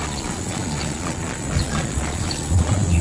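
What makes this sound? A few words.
ambient noise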